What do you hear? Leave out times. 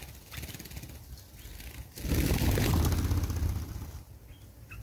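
Birds drinking and bathing at a shallow water bath: faint splashes and wing flutters with a few short high chirps.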